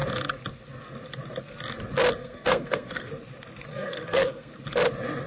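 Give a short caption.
Sailboat sheet winches clicking and clattering as the crew grind and trim.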